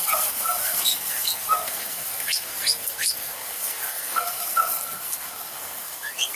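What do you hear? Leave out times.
Outdoor birds chirping and calling: scattered short repeated notes and quick, high rising whistles throughout.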